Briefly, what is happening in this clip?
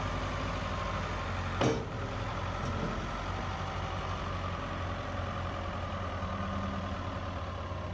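Case 590 Super L Series II backhoe loader's four-cylinder diesel engine running steadily as the machine is driven and its loader bucket raised.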